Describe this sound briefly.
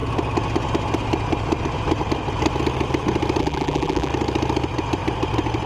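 Harley-Davidson Iron 883 Sportster's air-cooled 883 cc V-twin running through an aftermarket Guerrilla exhaust at low city speeds, a steady throbbing beat.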